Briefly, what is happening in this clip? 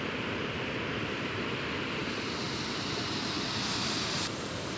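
Steady, loud rush of a waterfall, white water pouring down a sloping rock slab.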